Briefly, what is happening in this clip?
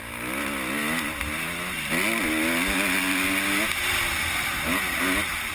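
2011 Kawasaki KX250F four-stroke single-cylinder motocross engine under hard riding. The revs rise and fall over and over as the throttle is opened through the gears and shut off, with a couple of quieter spells where the throttle is rolled off.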